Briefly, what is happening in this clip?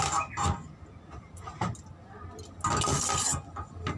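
Eating rice and vegetable curry by hand: irregular rustles and small knocks as fingers mix and scoop food on a plate, with bangles clinking together on the moving wrist. The sounds come in uneven bursts.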